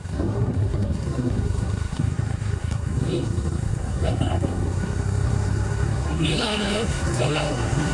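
Steady low rumble of a moving road vehicle's engine and tyres, heard from on board while driving along a paved road.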